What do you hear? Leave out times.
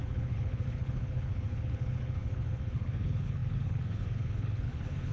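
Motorcycle engine running at low speed in slow, stop-and-go traffic: a steady low rumble, with a faint steady tone above it for most of the time.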